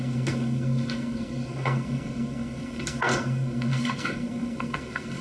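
Kitchen objects handled on a counter: a few light clicks and knocks, with one sharper knock about three seconds in, over a steady low hum.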